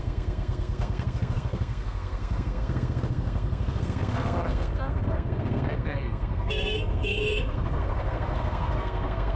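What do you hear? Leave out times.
Royal Enfield motorcycle engine running with a steady low pulse while riding slowly in traffic.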